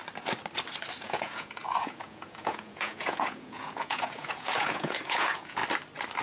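A cardboard trading-card box being handled and pulled open: irregular clicks, taps and scrapes of cardboard, coming thick and fast about four and a half to five and a half seconds in.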